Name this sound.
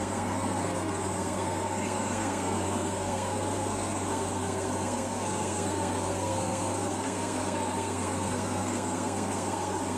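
tamping machine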